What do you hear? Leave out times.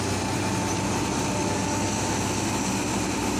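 Diesel engines of a Caterpillar D5K crawler bulldozer and a crawler excavator running steadily under working load, a continuous drone with a steady whine over it.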